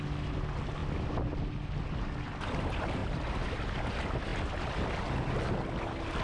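Water rushing and splashing along the hull of a small sailing dinghy moving at speed under sail, with wind buffeting the microphone.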